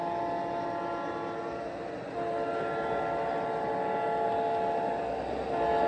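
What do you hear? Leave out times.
Model N&W SD45 diesel locomotive's onboard sound blowing a multi-note horn in the grade-crossing pattern: two long blasts, a short one.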